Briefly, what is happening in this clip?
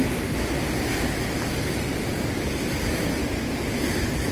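Ocean surf breaking on a rocky shore.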